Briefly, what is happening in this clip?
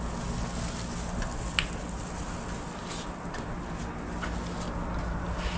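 Steady low machine hum with an even wash of air noise, and a few faint clicks.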